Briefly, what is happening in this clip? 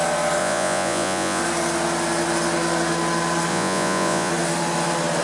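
Prochem Performer 405 truck-mount carpet cleaner running steadily: its Nissan A15 engine driving the Sutorbilt vacuum blower and Cat pump, a constant drone with a held pitch.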